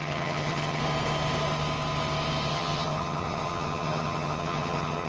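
Hiss of a fire hose's water jet spraying onto burnt grass, which stops about two and a half seconds in, over a steady engine hum.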